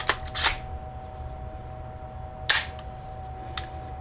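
AR-15 trigger group being worked by hand: sharp metallic clicks of the trigger and safety selector. There are three quick clicks in the first second and a louder one near three seconds in. The trigger has just had its creep taken out with an adjustable set-screw grip screw.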